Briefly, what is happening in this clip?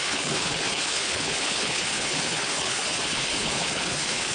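Heavy rain pouring down steadily.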